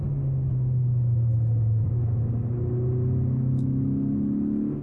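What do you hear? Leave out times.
Mazda 323F BG GT's four-cylinder engine heard from inside the cabin, pulling hard on a track lap, its pitch gliding up and down with the revs.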